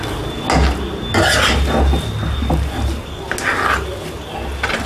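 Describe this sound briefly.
A metal spoon stirring thick rava pongal in a small kadai, scraping through the food and knocking against the pan.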